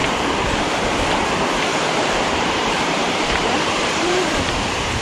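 Steady wash of gentle surf on a sandy beach, with some wind on the microphone.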